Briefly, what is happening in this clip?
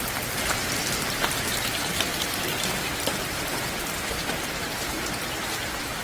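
Steady rain falling, an even hiss with faint scattered drop ticks.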